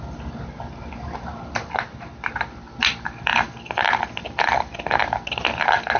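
Irregular crackling, rustling and clicking of a hand handling a small object right by the microphone, starting about one and a half seconds in and busiest in the middle.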